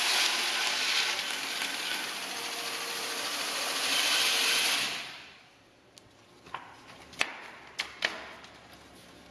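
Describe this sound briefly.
Faltex 712-236 paper folding machine running with a loud, steady mechanical whir.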